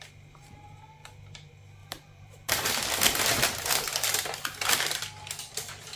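Crinkling and rustling of shoe packaging being handled. It starts about two and a half seconds in, after a near-silent stretch broken by a few faint clicks.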